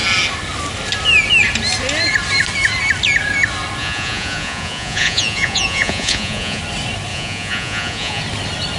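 Birds calling: a run of quick chirps and gliding whistles about half a second in, and a shorter run around four and a half seconds in, over a faint outdoor hush.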